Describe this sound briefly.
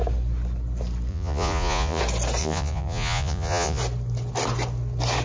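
Irregular scraping and rustling of foam pipe insulation on a PEX water line, rubbed against spray-foam insulation and a wooden stud as a hand pushes the line into the wall, with a few small clicks.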